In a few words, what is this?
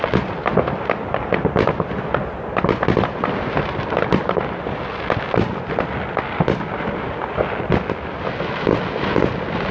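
fireworks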